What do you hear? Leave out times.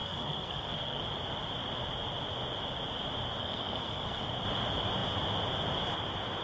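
Dense, steady chorus of many spring peepers calling together, a high-pitched peeping that swells slightly a couple of times, over a faint low hum.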